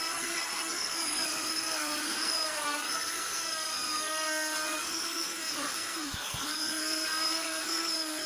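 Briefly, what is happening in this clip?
Endico electric plunge router running at high speed while routing a relief pattern into a wooden panel: a steady high whine that sags briefly a few times as the cut goes on.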